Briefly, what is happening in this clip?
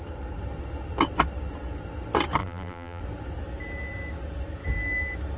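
Two sharp clicks.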